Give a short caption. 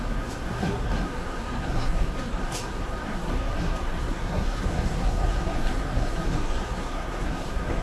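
SEPTA commuter train rolling along the track, heard from inside the car: a steady rumble of wheels on rail with a faint steady whine above it.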